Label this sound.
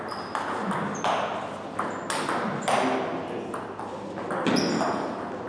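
table tennis ball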